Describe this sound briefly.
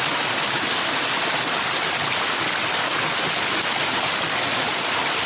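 Steady rushing of running water.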